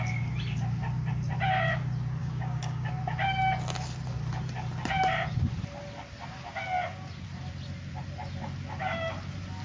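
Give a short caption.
Chickens clucking in a run of short repeated calls, over a steady low hum.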